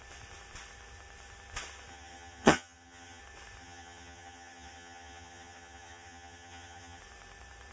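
Steady drone of a light aircraft's cabin in cruise, with a low hum, heard through the headset intercom. Two sharp clicks about one and a half and two and a half seconds in.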